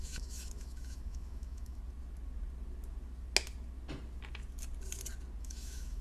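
Wire cutters snipping 22-gauge craft wire, with one sharp snip about three seconds in, among lighter clicks and rustling as the wire is pulled off its spool and run through the fingers.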